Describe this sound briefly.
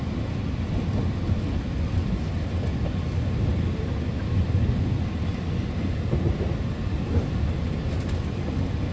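Alishan Forest Railway narrow-gauge passenger train running, heard from inside the carriage as a steady low rumble of wheels on the track.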